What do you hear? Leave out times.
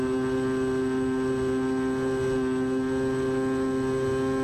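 An FPV model aircraft's motor and propeller, heard through its onboard camera, running at a steady throttle.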